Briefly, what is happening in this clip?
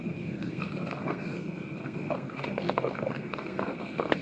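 Wet squelching and crackling of soaked Asepso orange bar soap being squeezed and kneaded by hands in thick lather, made of many small crackles.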